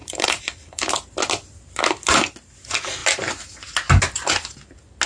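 Foil and plastic packaging of a Kinder Joy egg crinkling and clicking as it is opened and handled: irregular short crackles, with a sharper snap nearly two and a half seconds in.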